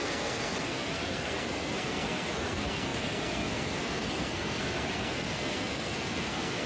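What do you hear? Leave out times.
Steady rush of ocean surf breaking and washing up the beach, an even hiss with no distinct wave crashes standing out.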